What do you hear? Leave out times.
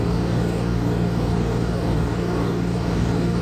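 Light aircraft engine and propeller drone heard inside the cabin in steady level flight: a constant, unchanging hum with strong low tones.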